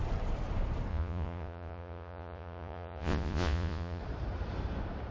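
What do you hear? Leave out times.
Heavy blasts from a 125 mm tank gun firing high-explosive rounds and the shells bursting against concrete buildings.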